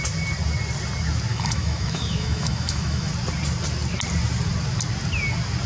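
Outdoor background noise: a steady low rumble, with a few faint short falling chirps and several sharp clicks scattered through it.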